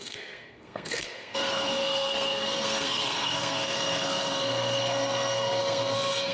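Table saw running steadily with a constant motor whine as it rips a strip of plywood. It comes in about one and a half seconds in, after a short quiet stretch with a few sharp clicks and knocks.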